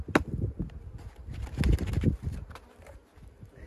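Wooden-framed screened hive board being knocked against the hive box to shake the bees off it. One sharp knock comes about a third of a second in, the loudest sound here, and a cluster of knocks follows around two seconds in.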